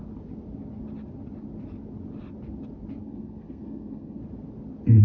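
Watercolour brush working on paper: faint, soft scratchy strokes, with one brief low thump about four and a half seconds in.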